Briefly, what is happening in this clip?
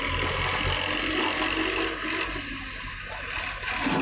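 JCB 3DX backhoe loader's diesel engine running under hydraulic load as the backhoe arm swings and works the bucket.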